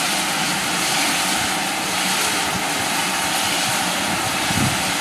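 Steady loud rushing of water pouring from a water column's hose into a Small Prairie tank steam locomotive's water tank as it takes on water.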